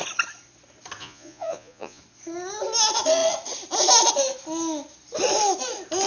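Toddlers laughing and squealing in a string of short high-pitched bursts, starting about two seconds in, with a few brief scuffling sounds before.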